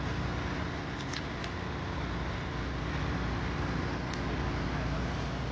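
Steady outdoor street-market din with a low hum, and a few light clicks of scissors and tongs cutting crispy fried chicken, a cluster of them about a second in and one more past the midpoint.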